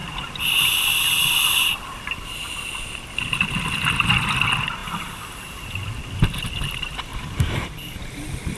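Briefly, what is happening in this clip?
Scuba regulator exhalations heard underwater.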